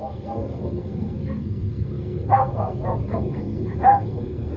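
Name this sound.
dog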